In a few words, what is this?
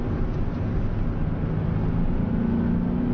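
car engine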